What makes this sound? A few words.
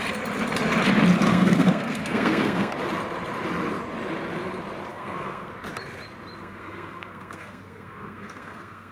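racing kart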